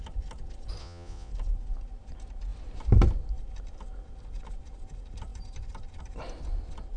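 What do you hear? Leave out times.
Irregular light clicks and scratches of a socket tool and gloved fingers working loose the 10 mm mounting nuts of a car audio amplifier.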